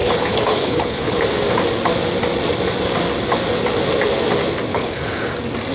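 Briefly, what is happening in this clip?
Sailrite Leatherwork walking foot sewing machine stitching slowly through upholstery leather. Its motor hums steadily, with a tick at each stitch in slow, even succession.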